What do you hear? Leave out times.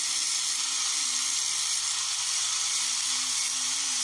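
Electric angle grinder running steadily as it grinds down the worn contact faces of Nissan TD27 diesel rocker arms.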